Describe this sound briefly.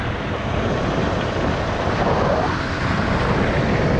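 Paramotor engine and propeller running steadily at cruise, an even engine drone with a rush of air.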